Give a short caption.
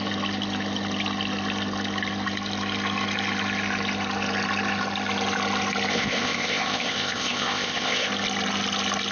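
Steady electric hum of the oil separator plant's pump motor, with oily water running and splashing through the separator tank.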